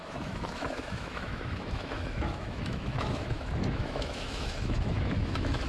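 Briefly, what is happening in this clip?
Mountain bike rolling fast down a dirt and stone trail: tyres rumbling and crackling over the ground with small knocks and rattles, and wind rushing over the action camera's microphone.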